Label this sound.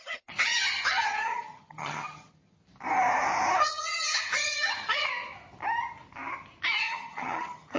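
puppy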